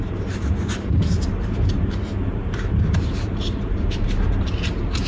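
Small watchmaker's tools handled in a fitted hard carrying case: tweezers set back into their slot and a screwdriver lifted out. The handling gives scattered light clicks, taps and rubs, with two soft knocks, one about a second in and one about three seconds in.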